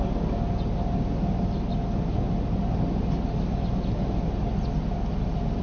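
Japanese level-crossing alarm ringing in a steady run of faint repeated tones, over a low background rumble, with short bird chirps here and there.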